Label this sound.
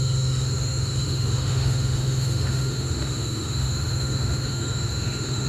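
insects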